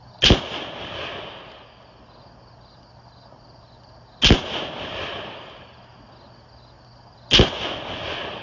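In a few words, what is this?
rifle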